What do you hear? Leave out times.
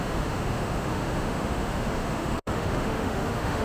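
River water rushing over rocks in shallow rapids.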